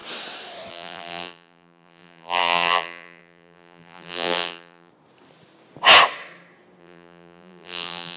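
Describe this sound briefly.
Goju Ryu-style breathing during chishi exercises: about nine sharp, forceful exhalations, each short and loud, alternating with longer, softer inhalations, the breath kept in step with the movements.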